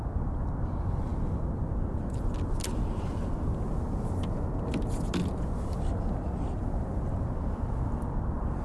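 Steady low rumble of wind and water around a small fishing boat, with two sharp knocks: a light one about two and a half seconds in and a louder one about five seconds in, as the fishing rod is set into its rod holder on the boat.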